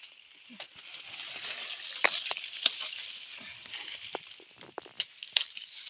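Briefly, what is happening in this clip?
Leafy branches rustling and dry leaves and twigs crackling and snapping as a plant is handled and someone moves through forest undergrowth.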